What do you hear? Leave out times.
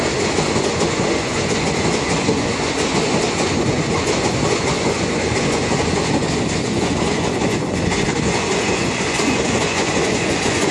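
A WDM3A diesel locomotive's 16-cylinder ALCO engine runs hard as the train accelerates past.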